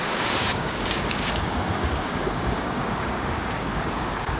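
Steady rushing of a clear mountain stream's flowing water, with a few brief rustles about a second in.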